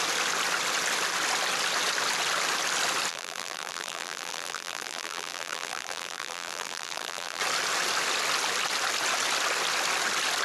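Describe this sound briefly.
Shallow creek water running steadily over rocks, a continuous rushing and babbling.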